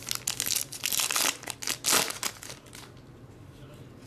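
Foil trading-card pack wrapper crinkling as it is torn open by hand, a run of crackles that dies down after about two and a half seconds.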